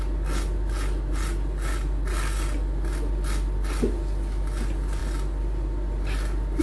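Hard sucking on a drinking straw: a run of short, noisy draws, about two or three a second.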